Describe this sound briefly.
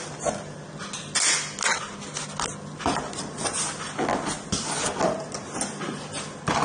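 Cardboard box being opened and handled: irregular scraping, rustling and knocking of the cardboard flaps and packaging.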